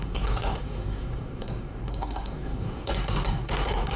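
Typing on a computer keyboard: a few scattered faint keystrokes, then a quicker run of keys near the end.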